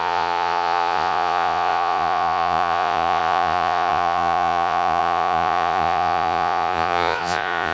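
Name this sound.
commentator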